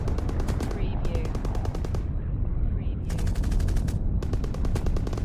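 Bursts of rapid automatic gunfire, four bursts of about a second each, over a constant low battle rumble.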